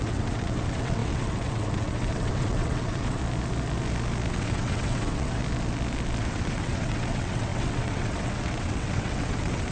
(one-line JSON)
{"title": "crackling high voltage wires", "date": "2011-09-26 16:40:00", "description": "actually they are difficult to record, cause high voltage field around just makes my to act in wild ways, overload...", "latitude": "55.55", "longitude": "25.56", "altitude": "101", "timezone": "Europe/Vilnius"}